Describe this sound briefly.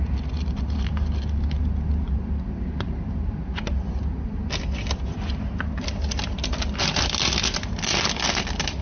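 Clear plastic wrapping crinkling and rustling as hands handle books in their plastic sleeves.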